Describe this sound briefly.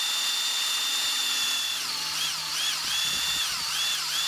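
DeWalt cordless drill running a 3/8 inch twist bit through a flat metal bar. The motor whine holds steady.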